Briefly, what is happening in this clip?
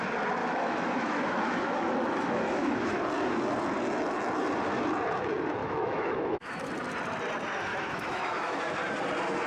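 Loud jet noise from a Mitsubishi F-2 fighter's single F110 afterburning turbofan as the jet maneuvers overhead, the tone sweeping slowly up and down as it passes.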